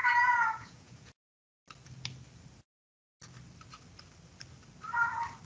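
House cat meowing twice: a short meow with a falling pitch just after the start, and a fainter one about five seconds later.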